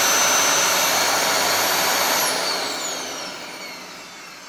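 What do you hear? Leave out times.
Dyson DC07 upright vacuum cleaner's motor switched on with its bin off.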